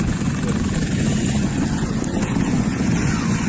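Trials motorcycle engine running at low revs, a fast steady thumping that picks up slightly in the second half as the rider works through rocky ground.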